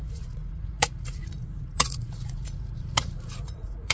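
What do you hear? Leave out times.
Machete blows on sugarcane stalks.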